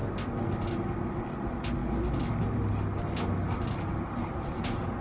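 Mechanical pencil sketching on sketchbook paper, a series of short scratchy strokes, over a steady low rumble.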